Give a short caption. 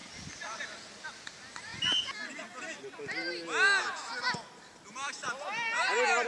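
Players and spectators around a football pitch shouting and calling out, with no words clear.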